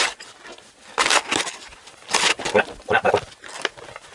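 Foil pouch crinkling and a small measuring spoon scooping powdered milk, in a string of short rustles.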